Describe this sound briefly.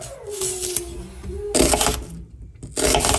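Kitchen knife dicing vegetables on a wooden cutting board.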